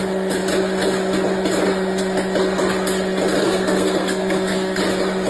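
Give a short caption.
A small countertop kitchen appliance's motor running with a steady hum.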